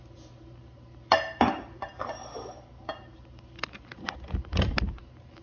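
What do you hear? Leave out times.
Off-camera kitchen handling.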